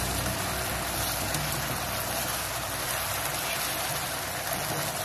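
Chicken, onion and capsicum in sauce sizzling and bubbling steadily in a frying pan as it fries.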